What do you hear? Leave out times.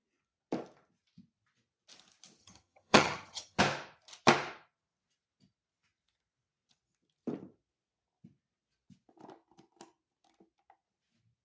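A run of hard thuds and knocks on a tabletop: a few light ones.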